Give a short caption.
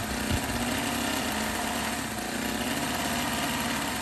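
Scale model four-cylinder Morris engine with a model-aeroplane carburettor. It fires up at once.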